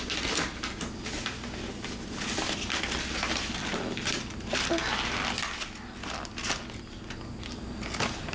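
Irregular small clicks and rustling close to the microphone, with a voice starting at the very end.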